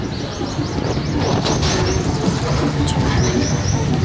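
Birds chirping faintly in the background, with one sharp click about one and a half seconds in.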